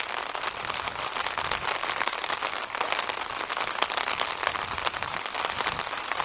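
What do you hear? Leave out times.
Steady rain falling, a dense patter of drops.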